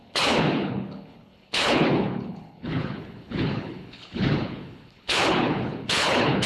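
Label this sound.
shotgun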